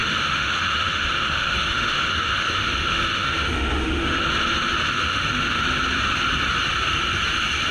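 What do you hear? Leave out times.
Beta 350 four-stroke enduro motorcycle engine, heard under a steady rush of wind on the helmet camera as the bike is ridden. The engine note rises and falls several times.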